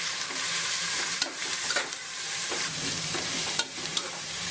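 Sliced onions sizzling in hot sesame oil in an aluminium pressure cooker as they are stirred with a slotted metal ladle: a steady frying hiss, with a few sharp clicks of the ladle against the pot.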